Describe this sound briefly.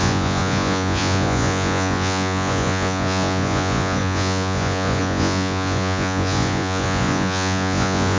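A 1987 MAN Roland 802 sheet-fed offset printing press running: a steady mechanical din with a regular ticking through it.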